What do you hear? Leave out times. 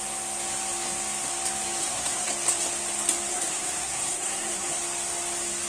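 A steady low electrical hum.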